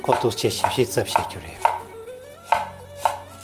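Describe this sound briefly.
Chinese cleaver chopping green onions on a bamboo cutting board, the blade knocking on the wood.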